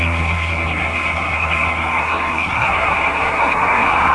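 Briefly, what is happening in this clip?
Steady, high-pitched chorus of calling frogs.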